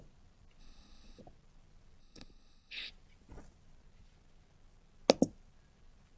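Computer mouse clicks: a few faint scattered clicks, a short hiss about two and a half seconds in, then a louder double click about five seconds in as the play button is clicked.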